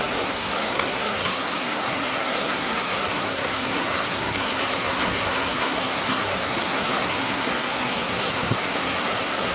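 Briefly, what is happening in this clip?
Steady rain falling: an even, unbroken hiss at a constant level.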